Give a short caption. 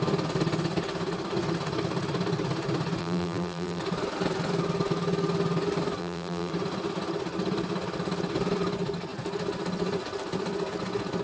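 CNY E900 computerised embroidery machine stitching a design, its needle and motor running steadily.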